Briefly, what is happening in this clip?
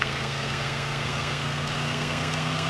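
Yamaha MT-10's crossplane inline-four engine with an Akrapovic exhaust, heard from the moving bike at a steady cruise.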